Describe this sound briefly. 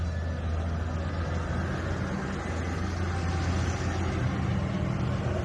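LiuGong 925D crawler excavator's diesel engine running steadily under hydraulic load as the upper structure swings round and the boom and bucket move.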